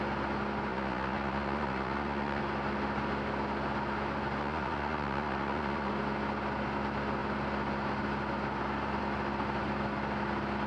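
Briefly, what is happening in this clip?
Light single-engine propeller aircraft's engine and propeller droning steadily in flight, heard from inside the cockpit. The pitch holds constant throughout, with no change in power.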